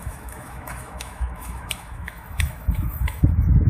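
Footsteps on paving stones, a few sharp steps a second, with low buffeting noise on the microphone growing louder over the last second.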